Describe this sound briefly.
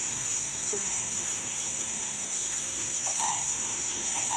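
A steady, high-pitched drone of insects, crickets or cicadas.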